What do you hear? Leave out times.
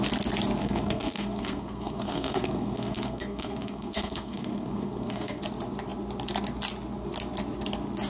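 Scattered soft crinkles and clicks from handling trading-card pack wrappers and cards, coming irregularly with small gaps between.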